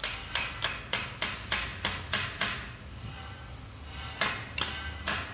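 Hand hammer striking a PVC conduit stub set in the concrete floor, in quick, even blows about three a second, with a short pause about three seconds in.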